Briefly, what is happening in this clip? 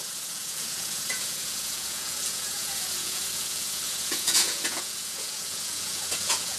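Beef pieces sizzling in hot oil and spices in an aluminium pressure cooker, stirred with a metal spoon that scrapes and clicks against the pot.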